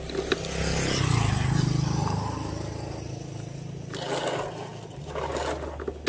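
Key clicking and scraping in the key switch of a Yamaha NMAX scooter as it is turned, with a vehicle engine's low rumble in the background that swells and fades about one and a half seconds in.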